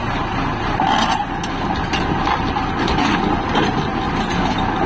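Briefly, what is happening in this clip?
Diesel engine of a compact crawler excavator running as the machine is driven and manoeuvred.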